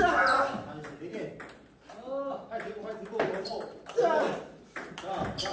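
Table tennis balls being struck in a multiball drill: quick sharp clicks of the ball off rubber-faced paddles and bouncing on the table, one after another.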